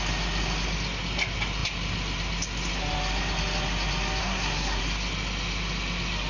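Tow truck engine idling steadily, with a few short metallic clinks about one and a half to two and a half seconds in.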